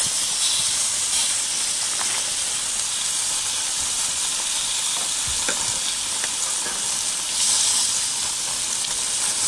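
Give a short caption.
Pork belly sizzling steadily on a hot grill grate as the browned pieces are turned, with a few light clicks of metal tongs against the meat and grate.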